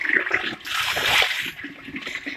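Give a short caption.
Water poured from a bucket onto a heap of live fish in a plastic sheet, splashing and sloshing unevenly.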